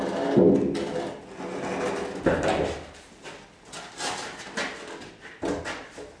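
Heavy wooden beam knocking and scraping as it is lifted and shifted into place against a masonry wall, with a few sharp knocks, the loudest about half a second in and near two and a half seconds in.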